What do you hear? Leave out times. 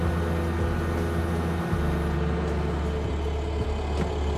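Utility bucket truck's engine running steadily at idle, a continuous low hum.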